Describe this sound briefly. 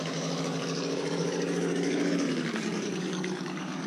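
An ESS Dual sound module on an Axial Wraith RC crawler plays a simulated engine note through its speaker.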